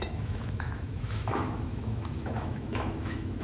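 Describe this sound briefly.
Footsteps on a rubble-strewn tunnel floor, with irregular knocks, scrapes and clinks of carried gear and low murmured voices.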